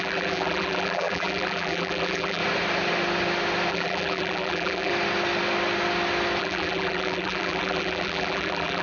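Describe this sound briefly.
Gorenje microwave oven running with its casing off: a steady electrical hum from the high-voltage transformer together with the cooling fan.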